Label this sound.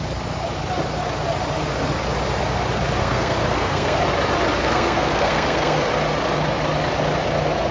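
truck engine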